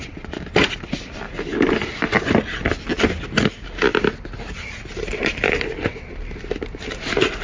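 Fingers prying at the end flap of a thin cardboard product box: irregular scraping, rubbing and tapping on the cardboard, with a sharp click about a second in and another near the end.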